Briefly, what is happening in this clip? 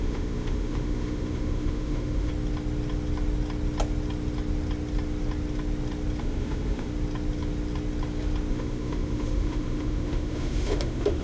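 Low steady electrical hum with faint, regular ticking.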